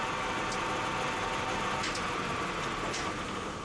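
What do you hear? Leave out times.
Metal-on-metal clinks and clicks as a dial test indicator and its holder are set up on a metal lathe's tool post.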